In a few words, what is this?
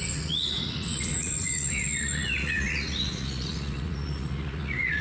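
birds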